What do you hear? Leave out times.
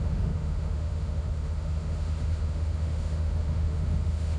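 Steady low rumble of a car cruising at a constant speed on a highway, heard from inside the cabin: engine and road noise with no change in pace.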